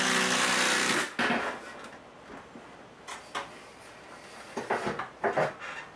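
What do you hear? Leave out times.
Cordless drill driving screws to fasten a steel garage-door track bracket to a wooden block.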